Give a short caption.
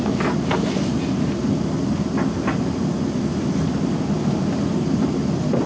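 Steady low background noise of a large, busy lab room, with a few short light clicks and taps scattered through it.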